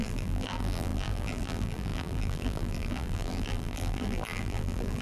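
A person chewing a mouthful of food with soft, wet mouth clicks, and one louder smack near the end.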